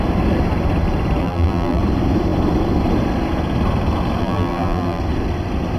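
Golf carts driving past on a paved cart path: a steady, unbroken running noise, strongest in the low end.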